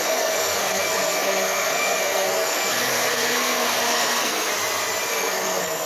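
Electric blender running at full speed, churning yogurt, milk, sugar and water into lassi in a glass jar; a steady motor whine that begins to wind down right at the end as it is switched off.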